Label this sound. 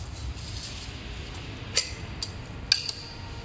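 cordless drill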